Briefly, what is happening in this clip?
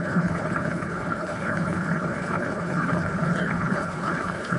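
Steady, muffled rumble of a bicycle riding on a wet road, picked up by a camera mounted on the bike, with small scattered rattling clicks.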